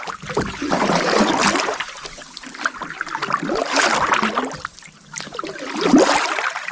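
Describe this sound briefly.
Footsteps and rustling of a person walking a forest portage trail under a load of gear.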